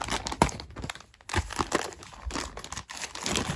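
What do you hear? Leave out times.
Clear plastic packaging bag crinkling and rustling in the hands in irregular bursts as an accessory is unwrapped.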